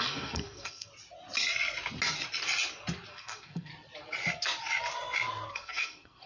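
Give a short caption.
Metal spoon clinking and scraping on a ceramic plate while rice is scooped up, a series of sharp clicks and short scrapes.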